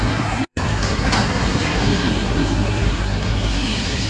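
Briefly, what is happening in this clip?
Wind noise on the microphone.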